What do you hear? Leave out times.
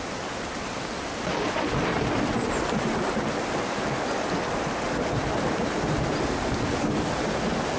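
Steady rain with a storm-wave noise bed.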